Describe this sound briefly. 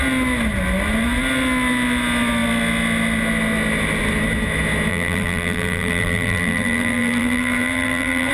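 Honda CBR1000RR's inline-four engine running hard, heard from an onboard camera at track speed.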